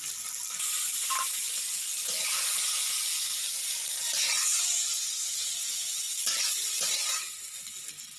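Tomatoes and onions sizzling in hot mustard oil in an aluminium wok, with a metal spatula scraping and clicking against the pan several times as the fried tomato is scooped out. The sizzle dies down near the end.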